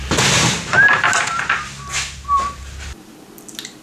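A man whistling a tune in short sliding notes while wooden boards knock and clatter as they are pulled from a lumber rack. About three seconds in the sound drops to quiet room tone.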